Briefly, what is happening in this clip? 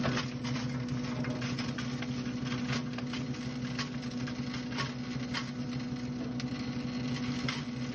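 Belt-driven poultry and cattle feed grinder, powered by an electric motor, running steadily with a constant hum and a busy crackle of material being ground.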